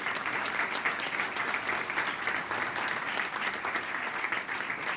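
A roomful of people applauding: dense clapping of many hands that starts suddenly and keeps up steadily.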